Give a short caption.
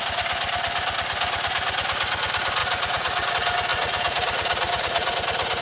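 Kubota RT140 single-cylinder diesel engine of a walk-behind tractor running steadily under load as the tractor pulls its steel cage wheels through flooded paddy mud, with an even, rapid firing beat.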